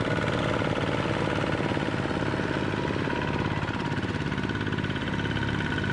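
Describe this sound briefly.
Single-cylinder Kubota ZT diesel engine of a two-wheel walking tractor chugging steadily under load as its cage wheels puddle a flooded rice paddy.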